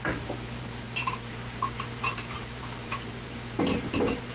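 Wooden spoon knocking and clacking against a stainless steel skillet of vegetables while stirring: scattered sharp knocks with small ticks between, a loud one about a quarter second in and two louder knocks near the end. A steady low hum runs underneath.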